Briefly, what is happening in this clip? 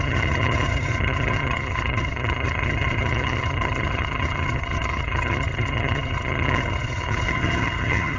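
2022 Husqvarna TE300i's two-stroke engine running at a fairly steady throttle while riding, with heavy wind buffeting on the bike-mounted microphone.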